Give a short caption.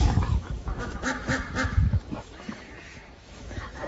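Two puppies, a Dalmatian and a pointer-type pup, play-fighting: scuffling, grunting play noises in short irregular bursts.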